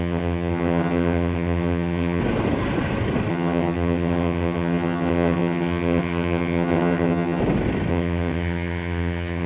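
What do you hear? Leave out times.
Heavy diesel machinery running steadily.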